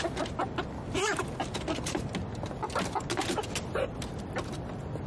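Chickens clucking in short calls, with many quick sharp taps as hens peck blueberries from a small hand-held bowl.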